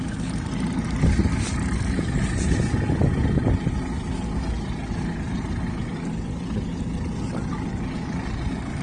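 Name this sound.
outboard motor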